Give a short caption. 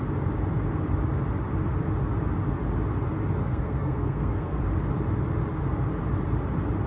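Steady in-flight cabin noise of an Airbus A220-300: a constant rumble of airflow and the Pratt & Whitney PW1500G geared turbofan engines, with no change in pitch or level.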